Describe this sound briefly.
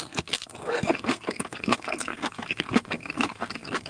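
Close-miked wet chewing and lip smacking of a mouthful of saucy stir-fried pepper strips (gochu japchae), a dense run of irregular sticky clicks.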